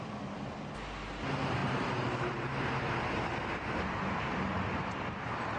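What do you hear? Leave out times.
Road traffic noise.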